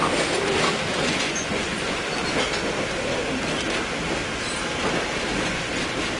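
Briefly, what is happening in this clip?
Amtrak passenger train heard from inside the coach while running through a tunnel: a steady rumble of wheels on rail, with scattered clicks over joints and a few brief wheel squeals.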